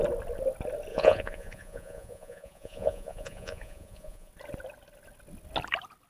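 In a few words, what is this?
underwater water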